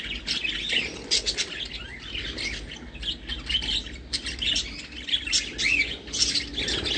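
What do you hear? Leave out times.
Budgerigar chatter: a continuous run of short chirps and squawks.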